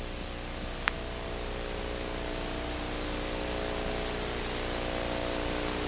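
Steady hiss with a low electrical hum, and a single click about half a second in: background noise of an old videotape recording with no programme sound.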